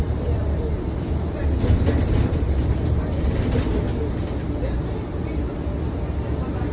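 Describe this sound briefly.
Cabin sound of a New Flyer XDE40 hybrid diesel-electric bus pulling away from a stop and driving on: a steady low drone from the drivetrain and road.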